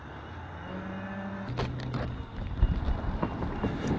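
Cattle mooing faintly: one call of about a second that drops lower in pitch, followed by a few light knocks and rustles of a handheld camera being turned.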